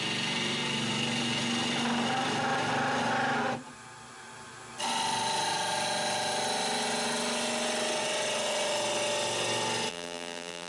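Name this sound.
wood lathe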